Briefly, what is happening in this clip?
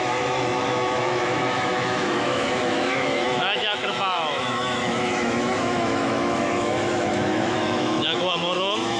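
Three-cylinder 30 hp racing outboard motors running flat out, a loud, steady drone whose pitch sweeps briefly several times as boats pass or change throttle.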